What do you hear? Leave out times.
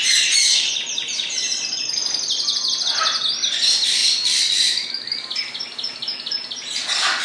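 Male Spanish Timbrado canaries singing, with long runs of fast, evenly repeated high notes like rolling trills that carry on without a break.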